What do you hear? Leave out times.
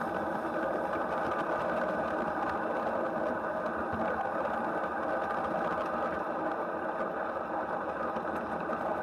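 1/8-scale live-steam model of a DB Class 23 locomotive running along its track, heard up close on its frame.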